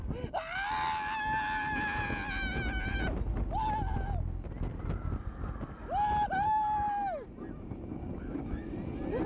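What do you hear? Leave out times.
Roller coaster riders screaming in a series of long held yells, over a steady low roar of wind rushing across the microphone as the train runs the track.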